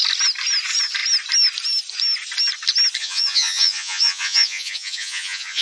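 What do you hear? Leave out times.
Swiftlet lure recording: a crowd of swiftlets twittering in dense high chirps, mixed from their roosting calls with the flutter of wings.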